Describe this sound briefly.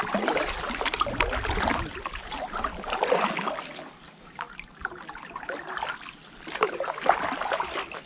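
Kayak paddle strokes.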